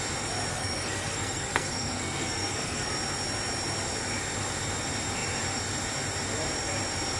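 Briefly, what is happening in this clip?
Steady hum and hiss of background noise.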